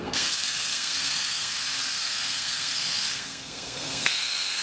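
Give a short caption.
Hypertherm HPR400XD plasma torch marking steel plate: after a low machine hum.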